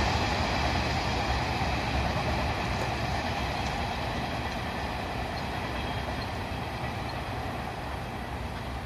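Freight train hauled by an EF210 electric locomotive running away on the rails, its noise fading steadily as it recedes.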